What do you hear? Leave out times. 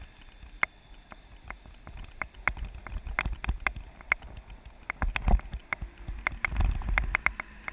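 Mountain bike rolling fast over asphalt and paving stones, heard through an action camera riding along: a dense run of irregular clicks and rattles from the bike over the bumps.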